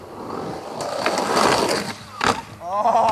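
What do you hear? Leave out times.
Skateboard wheels rolling and carving on the concrete of an empty swimming pool, the rolling noise rising and falling, with several sharp clacks of the board and trucks hitting the pool's coping and walls.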